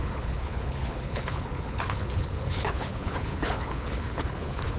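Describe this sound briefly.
Dogs barking in play.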